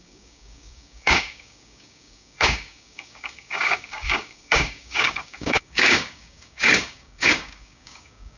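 A series of about ten sharp crunches and cracks of dry wood and brush, irregularly spaced, some single and some in quick pairs, starting about a second in and stopping shortly before the end.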